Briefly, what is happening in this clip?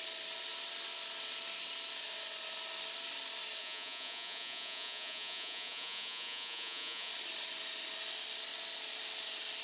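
Hydraulic diamond wall saw cutting reinforced concrete, running steadily: a constant whine over a loud hiss.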